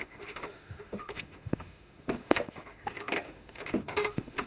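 Handling noise: fleece jacket fabric rustling and rubbing against the microphone, with irregular clicks and knocks.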